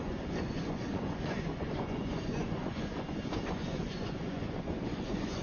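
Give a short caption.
Passenger train coaches running along the track, heard from an open coach door: a steady rumble of wheels on rails.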